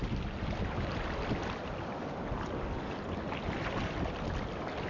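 Steady rush of river water with wind buffeting the microphone.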